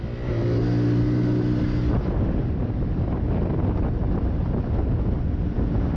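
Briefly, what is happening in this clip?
A small motorbike being ridden on the road: steady engine and road noise, heavily buffeted by wind on the microphone.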